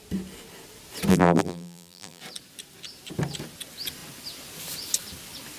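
Plastic bottle and jar being handled and pushed down into a hole in sandy soil: a few scraping rubs, the loudest about a second in, with scattered clicks and knocks. Small birds chirp repeatedly in the background from about halfway.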